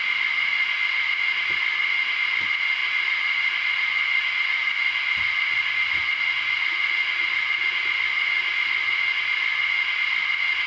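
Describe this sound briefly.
Simulated steam sound from a sound-fitted model steam locomotive standing still.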